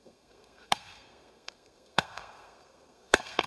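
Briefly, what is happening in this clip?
A hatchet splitting a log of firewood on a wooden chopping block.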